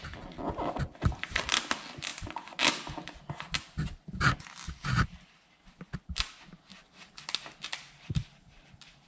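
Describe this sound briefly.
Vinyl tint film crinkling and rustling as it is stretched over a car tail light and worked down with a plastic squeegee, in irregular scratchy strokes.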